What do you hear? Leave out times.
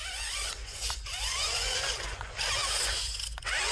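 Small electric RC rock crawler's motor and gearbox whirring in repeated bursts as the throttle is applied and released. The pitch slides up and down with each burst, and there are short pauses between them.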